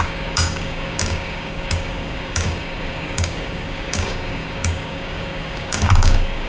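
Scattered single clicks from a computer keyboard and mouse, about one every second or less, over faint room noise, with a soft low thump about six seconds in.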